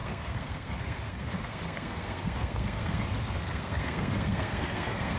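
Heavy rain pelting down on the sea and an open fishing boat: a steady hiss with a low rumble underneath, growing a little louder toward the end.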